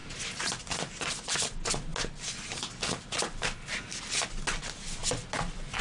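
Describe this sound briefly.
Tarot deck being shuffled by hand.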